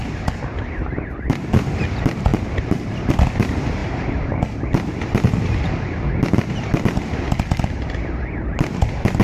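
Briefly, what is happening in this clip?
Fireworks display: a rapid, irregular string of bangs from bursting shells, coming in clusters, over a steady crackling haze.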